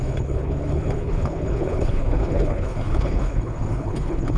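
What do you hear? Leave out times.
Car engine and road noise heard from inside the cabin while driving.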